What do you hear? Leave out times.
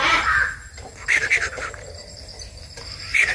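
Light clicks and taps from hands working wires into a rotary isolator switch box.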